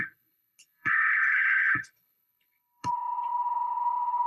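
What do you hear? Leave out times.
Emergency Alert System SAME header.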